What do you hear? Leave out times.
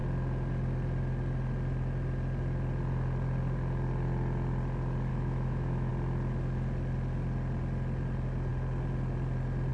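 A sailboat's auxiliary engine running steadily as the boat motors through a harbor channel, a constant low hum with no change in speed.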